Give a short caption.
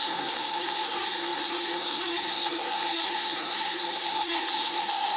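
Makita XPH07 18V brushless cordless drill on its lowest speed, driving a 2-inch bi-metal hole saw through 32 mm-thick hardwood: a steady whine that wavers slightly under load.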